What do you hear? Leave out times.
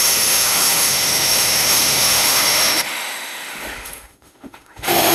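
Electric power drill boring a hole through a wall for the air conditioner's pipes, running steadily under load.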